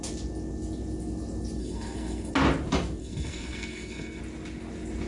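A metal baking pan clanks once loudly against the oven or stovetop, with a softer second knock just after it, over a faint steady hum.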